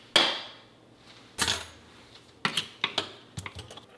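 Metal clicks and clinks of stainless-steel kitchen utensils against a wall-mounted stainless kitchen hanger rail and its hooks: one loud sharp click with a short ring near the start, then a clatter and a quick run of lighter clicks as a pair of tongs is hung on a hook.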